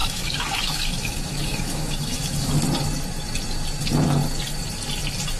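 Kitchen tap running in a steady stream into a stainless steel sink, splashing over hands and a gutted fish as it is rinsed, with a slightly louder splash about four seconds in.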